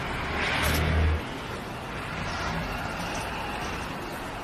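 Low steady engine rumble, with a brief louder surge about a second in.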